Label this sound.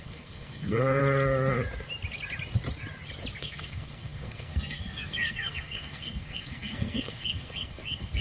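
sheep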